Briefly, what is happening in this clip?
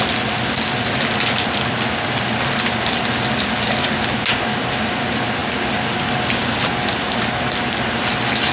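Rustling and crinkling of a mailing envelope being torn open and handled by hand.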